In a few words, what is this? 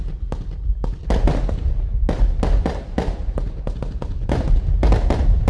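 firework cake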